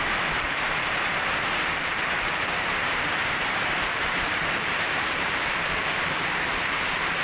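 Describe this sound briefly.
Heavy rain pouring steadily, splashing onto a puddled concrete courtyard.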